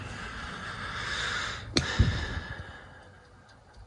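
Furnace draft inducer blower running with an airy whoosh, then a sharp click about two seconds in and the whoosh fades away as it winds down. The pressure switch it should pull closed is staying open.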